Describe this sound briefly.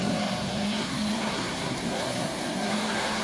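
Homemade crawler mini excavator running, its motor giving a steady, even hum while the boom is raised.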